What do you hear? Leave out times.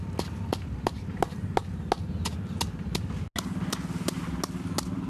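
Wooden pestle pounding in a coconut-shell mortar, crushing chilies and salt.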